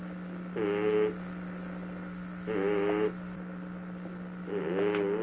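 Sleeping Shar Pei snoring, each snore a short wavering pitched sound, three times about two seconds apart. A steady electrical hum runs under them.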